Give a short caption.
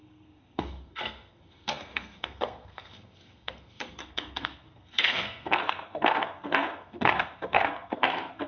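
Flour-dusted peanuts rattling and knocking in a bowl as they are tossed to coat them.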